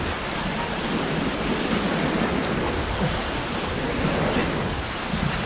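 Rushing river water around a drifting inflatable raft, a steady noise, with wind buffeting the microphone.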